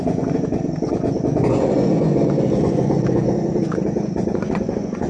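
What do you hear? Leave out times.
A steady, low buzzing drone like a small motor, under a thin constant high insect whine. Footsteps scuff along the path.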